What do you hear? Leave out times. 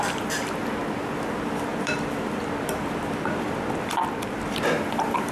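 A spoon stirring a thick spice marinade paste in a glass bowl: wet squishing with scattered light clicks of the spoon against the glass. A faint steady hum sits underneath.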